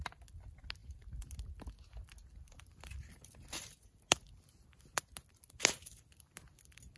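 Aluminum foil crinkling and seasoning containers being handled while a fish is seasoned on the foil, with scattered small clicks and a few sharp clicks, the loudest between about three and a half and five and a half seconds in.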